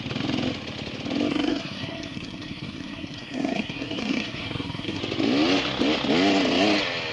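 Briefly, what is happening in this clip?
Dirt bike engine revving up and down under throttle on a trail ride.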